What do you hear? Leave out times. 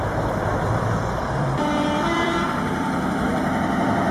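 Heavy truck diesel engines, Scania V8s among them, running and driving past one after another.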